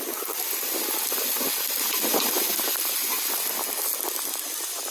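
Meat sizzling and crackling on the hot domed grill of a charcoal-fired moo kratha pan, with broth bubbling in the pan's rim.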